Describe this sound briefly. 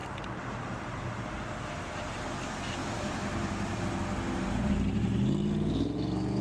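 The 350 cubic-inch LT1 V8 of a 1995 Pontiac Firebird Firehawk as the car drives past.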